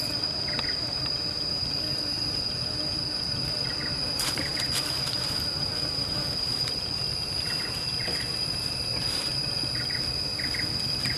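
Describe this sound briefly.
Insects droning steadily at one high pitch, with short chirps repeating and scattered sharp clicks.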